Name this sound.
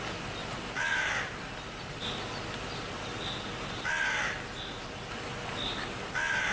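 crow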